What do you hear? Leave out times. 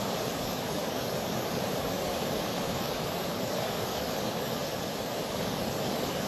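River in flood, a fast torrent of muddy water rushing steadily with a continuous noise.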